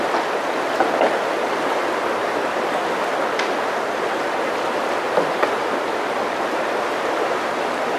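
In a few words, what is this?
river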